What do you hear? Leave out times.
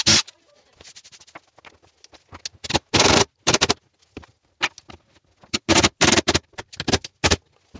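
Makita cordless drill-driver running in short bursts, about ten of them in pairs and small groups, driving screws through plastic toilet-pan brackets into the wooden floor.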